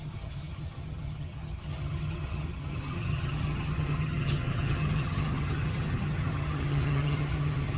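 A motor vehicle's engine rumbling, growing louder from about two seconds in and then staying loud.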